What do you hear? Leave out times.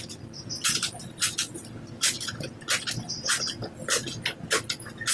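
Soapy wet clothes being scrubbed by hand, the fabric rubbed against itself over a plastic bucket.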